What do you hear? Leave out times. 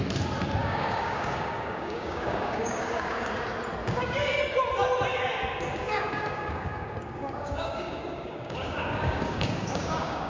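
Futsal players shouting and calling to each other in an echoing gymnasium, with sharp thuds from the ball being kicked on the hard court.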